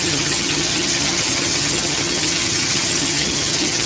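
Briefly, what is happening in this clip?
Steady rain pouring onto paved ground and parked cars, an even hiss that does not let up.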